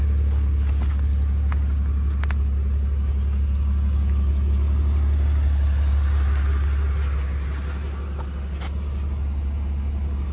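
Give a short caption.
A 2004 Ford Taurus wagon's 3.0-litre V6 idling steadily, a low, even hum.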